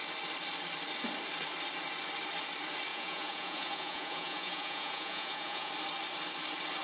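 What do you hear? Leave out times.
GWR 5619 steam tank locomotive standing and hissing steam steadily.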